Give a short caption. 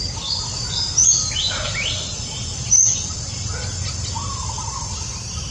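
Outdoor ambience: a steady high insect drone, with scattered short, high, falling chirps and squeaks.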